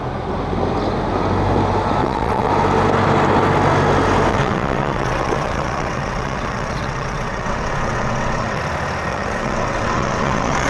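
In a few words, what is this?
tractor engine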